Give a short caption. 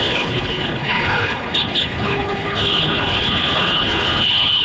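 Dense city street traffic with vehicle horns honking again and again.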